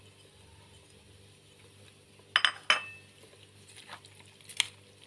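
A cooking utensil clinking against cookware while ingredients go in: a sharp double clink with a short ring about two and a half seconds in and one more clink near the end, over a low steady hum.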